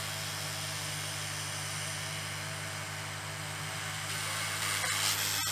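Creality 10 W laser module on an Ender-3 S1 3D printer cutting 3 mm plywood: a steady low machine hum under a hiss. The hiss grows louder near the end, with a small click.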